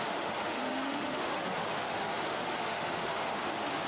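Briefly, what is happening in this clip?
Steady rush of fast river rapids, water tumbling over rocks in a constant, unbroken noise.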